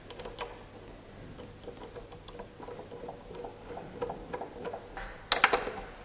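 Small metallic clicks and ticks as a scooter's front disc brake caliper is handled against the fork and its fixing screws are started by hand. A brief cluster of louder clicks comes a little past five seconds in.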